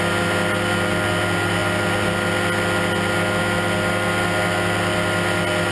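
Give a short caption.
Engine and propeller of an Aerochute powered parachute microlight running steadily in cruising flight, a constant drone.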